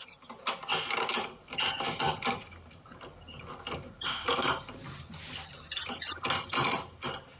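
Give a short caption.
Irregular metallic clicks and rattles of a nut and pipe fittings being worked onto a boiler's gas valve by hand.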